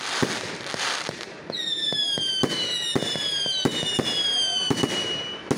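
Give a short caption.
Fireworks display: repeated sharp bangs over a dense fizzing crackle.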